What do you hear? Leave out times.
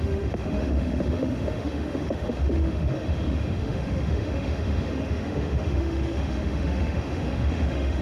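A string of railroad tank cars rolling past: a steady low rumble of steel wheels on rail, with a few sharp clicks from the wheels now and then.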